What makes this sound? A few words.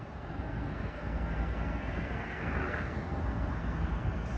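freight train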